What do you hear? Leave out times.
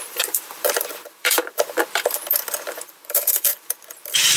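Scattered metal clinks and clicks of a socket ratchet, holding bar and bolts on a Land Rover Series 3 differential's pinion flange as the pinion nut is worked loose.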